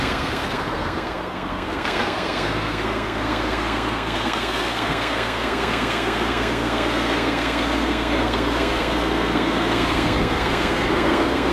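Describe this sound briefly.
MerCruiser 1.7 L diesel sterndrive of a Quicksilver 630 SD pilothouse boat running steadily under way, with water rushing off the hull and wind buffeting the microphone.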